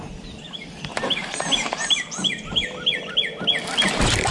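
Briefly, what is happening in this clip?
Birds chirping and calling.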